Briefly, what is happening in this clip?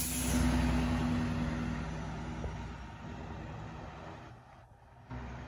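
Fire engine's diesel engine running as the truck drives slowly past, louder as it approaches and fading as it pulls away.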